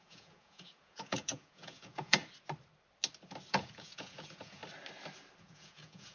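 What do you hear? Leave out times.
Irregular clicks, taps and light knocks of hand tools and small parts being handled at a car's steering column, with a faint steady low hum underneath.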